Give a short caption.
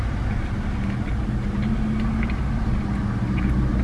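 Steady low hum of a car idling, heard from inside the cabin.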